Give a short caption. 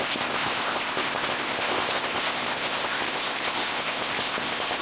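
Steady heavy rain pattering on a tent, with scattered individual drops.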